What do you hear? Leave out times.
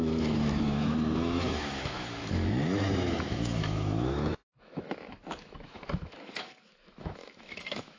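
Dry branches and leaf litter crackling and snapping as someone scrambles through brush.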